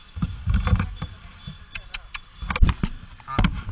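Knocks and low rumble on the camera microphone as the camera is moved and handled, with a few sharp clicks and one very loud thump about three seconds in.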